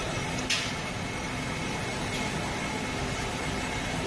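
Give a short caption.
Automatic cabin air filter pleating line running: a steady machine hum.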